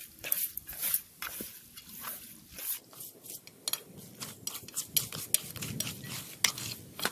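Wooden chopsticks stirring raw sliced pork with minced garlic and sauces in a pot: irregular clicks and taps of the chopsticks against the pot as the meat is turned over to mix the marinade.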